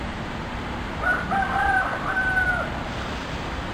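A rooster crowing once, faintly, starting about a second in and lasting about a second and a half, over low background hiss.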